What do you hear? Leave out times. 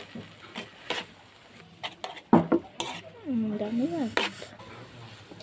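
A utensil tossing and stirring instant noodles in a frying pan, knocking and scraping against the pan at irregular moments over a low sizzle.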